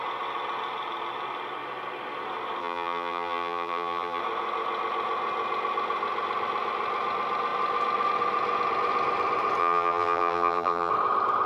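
Recorded MAN L12V diesel engine sound played through the small speaker of a model Class 41 Warship's LokSound sound decoder, as the locomotive pulls away. The engine note dips briefly about one and a half seconds in, which the maker describes as the hydraulic transmission filling with fluid, then climbs steadily as the revs build.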